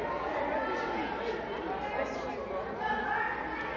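Chatter of many students' voices talking over one another in a school gymnasium, with no single voice standing out.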